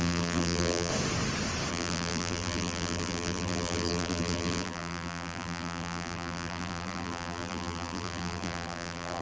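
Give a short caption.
Heavy diesel engine running steadily with a low hum.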